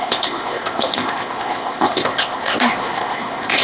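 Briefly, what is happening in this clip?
Computer keyboard typing and mouse clicks.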